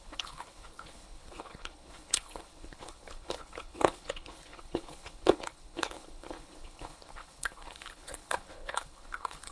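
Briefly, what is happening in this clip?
Close-miked eating sounds of spicy cold noodles and pork belly: chewing and biting with many small, irregular crunchy clicks, a few louder crunches among them.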